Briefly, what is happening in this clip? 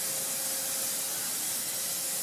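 Skoda SK 50A vertical turning lathe running with its large table turning, giving a steady whine.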